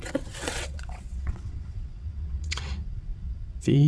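Paper rustling, a few brief crinkles, as a printed sheet of temporary tattoos is picked up and handled. Near the end a man's voice sets in, louder, holding one note for about a second.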